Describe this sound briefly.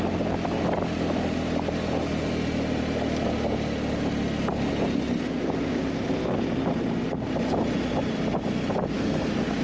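Motorcycle engine running under way.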